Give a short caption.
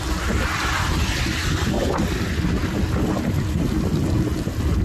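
Wind buffeting the microphone and tyre noise from an e-bike riding along a wet path, with a steady low hum underneath.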